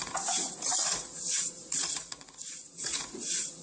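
Metal spoon scraping and stirring dry roasting semolina with coconut and nuts around a nonstick frying pan, in quick repeated strokes about two a second.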